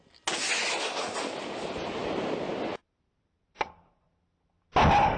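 Stugna-P anti-tank guided missile launches. A sudden blast is followed by the rushing of the missile's motor for about two and a half seconds, which cuts off suddenly. About five seconds in, a second loud launch blast comes and fades away.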